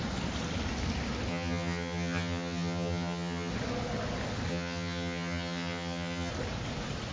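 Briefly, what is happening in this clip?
Steady rushing ambient noise with no distinct events.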